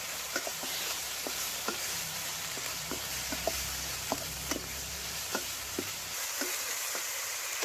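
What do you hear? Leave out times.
Pounded kroeung spice paste and rice-field crabs sizzling as they stir-fry in a wok, with a metal spatula scraping and clicking against the pan throughout.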